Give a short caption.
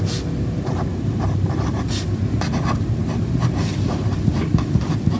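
Felt-tip marker writing on paper: many short, faint pen strokes in quick succession, over a low steady room hum.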